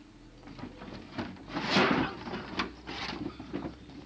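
Loose wooden planks and boards on a homemade hut roof knocking, creaking and scraping as people walk and shift about on them, with the loudest scraping clatter about two seconds in.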